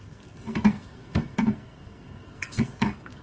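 A spatula stirring cubed sweet potato in thin jaggery syrup in a steel pan: wet stirring with about six short, irregular knocks of the spatula against the pan, some in quick pairs.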